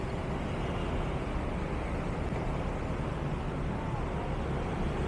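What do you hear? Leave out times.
Steady street traffic noise with a low engine hum, heard while travelling along city streets.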